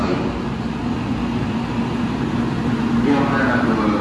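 N700-series Shinkansen train running past along the station platform: a steady rumble with a constant low hum. Voices come in near the end.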